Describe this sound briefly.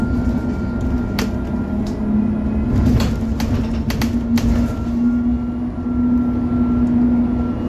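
MAN city bus heard from inside the passenger cabin while under way: a steady drive hum with a low road rumble.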